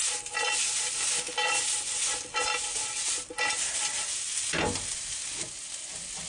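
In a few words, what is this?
frying pan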